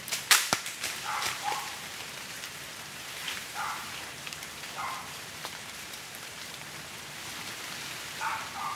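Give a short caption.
Steady rain-like hiss.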